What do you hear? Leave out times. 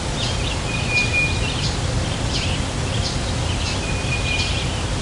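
Birds chirping over a low, steady outdoor rumble.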